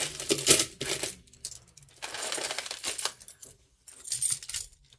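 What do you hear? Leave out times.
Costume jewelry handled in a heap: bead strands, chains and small metal pieces clinking and rattling against each other.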